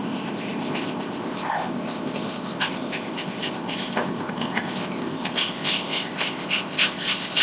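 Dogs panting and snuffling, with a couple of short whimpers and quick scuffling clicks that grow busier toward the end.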